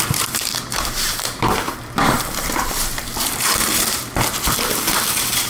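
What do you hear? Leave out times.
Wrapping on trading-card boxes being torn open and crinkled: irregular crackling and tearing of cellophane and foil, with sharp crackles throughout.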